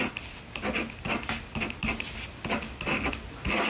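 Pen writing on a paper notepad: a run of short scratchy strokes as the numbers are written, then a longer scratch near the end as the answer is circled.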